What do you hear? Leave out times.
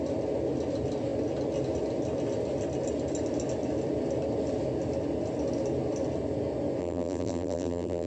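Steady drone of shop machinery.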